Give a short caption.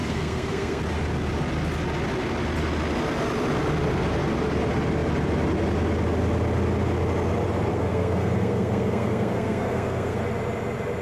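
Class 43 HST diesel power cars and coaches of Network Rail's New Measurement Train pulling out and rolling past: engine rumble with the rumble of wheels on rail.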